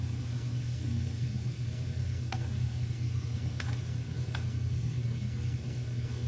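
Marinated meat and shrimp sizzling on a tabletop Korean barbecue grill, with metal tongs clicking against the grill about four times as the meat is turned. A steady low hum runs underneath.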